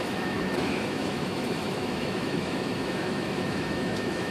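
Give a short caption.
Steady cabin noise inside an Airbus A380 on the ground: an even rumble of jet engines and air conditioning.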